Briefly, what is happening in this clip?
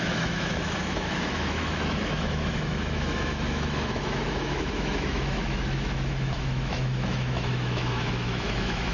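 CrossCountry Voyager diesel-electric multiple unit running through, its underfloor diesel engines droning steadily under the rumble of the wheels on the rails, with a few clicks over the track joints.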